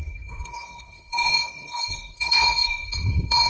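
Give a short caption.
Bells on a grazing goat herd clinking irregularly: one lower bell rings again and again over several smaller, higher-pitched bells jingling.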